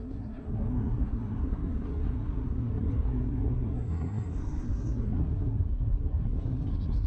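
Car running, a steady low rumble with a constant hum, which gets a little louder about half a second in. Small birds chirp in quick high trills three times over it.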